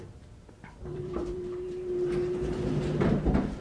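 Elevator cab's single-speed sliding doors moving, the door operator motor giving a steady hum. The hum stops just after the start, comes back about a second in, and grows louder in the last second.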